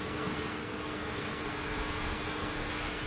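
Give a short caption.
John Deere 7R 330 tractor's six-cylinder diesel running steadily under load while pulling a Köckerling Quadro cultivator, with a droning engine note. For the first part, wind buffets the microphone with a heavy low rumble.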